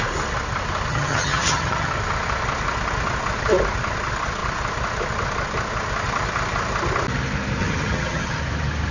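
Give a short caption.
Heavy diesel earthmoving machine working gravel.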